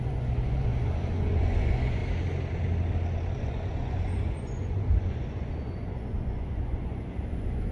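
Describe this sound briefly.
Street traffic led by London double-decker buses: steady low engine noise as New Routemaster buses pass and pull in to the stop. A short hiss of air brakes comes late on.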